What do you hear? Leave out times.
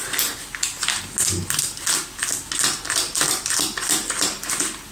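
Newspaper wrapping rustling and crinkling in short, irregular scratches and ticks as packing tape is cut and picked off the parcel with a small blade.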